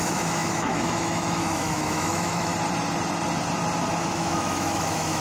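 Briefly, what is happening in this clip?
Komatsu PC400 crawler excavator's diesel engine running steadily as the machine crawls up onto a lowboy trailer.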